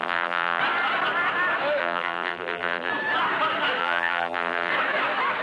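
A large studio audience laughing at a punchline: one long, dense wave of crowd laughter. The old radio transcription has its top end cut off, so it sounds dull.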